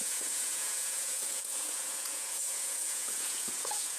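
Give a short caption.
Freshly washed rice frying and sizzling in hot oil in a pot, with a wooden spoon stirring and scraping through it in short clicks.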